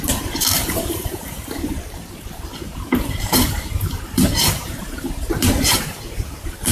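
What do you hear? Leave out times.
Hand carving knife cutting into a wooden printing block: about a dozen short, crisp cuts, irregularly spaced.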